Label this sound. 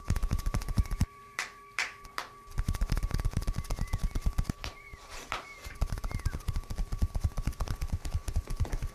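hand percussion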